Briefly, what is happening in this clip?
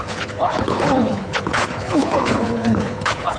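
Tennis rally on a clay court.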